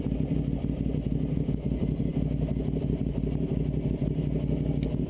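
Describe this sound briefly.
A 2009 Ducati 848's V-twin engine idling steadily, with a metallic chattering from the engine that the owner finds strange.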